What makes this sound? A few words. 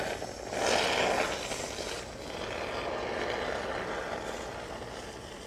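spray foam can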